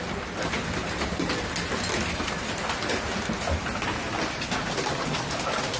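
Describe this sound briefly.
Hail and heavy rain pelting a porch roof and wooden deck: a steady hiss packed with dense, irregular sharp ticks of hailstones striking, with an occasional low thump.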